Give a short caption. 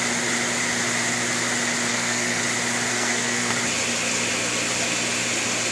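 Steady hum and hiss of fish-room aquarium equipment running.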